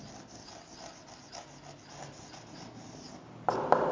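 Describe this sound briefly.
Marker pen writing on a whiteboard.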